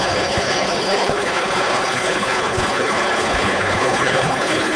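CNC milling machine running, its end mill cutting the steel webs of a model six-cylinder boxer engine crankshaft: a steady machining noise with a constant whine.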